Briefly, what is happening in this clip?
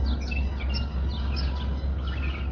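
Small birds chirping over a steady low background rumble.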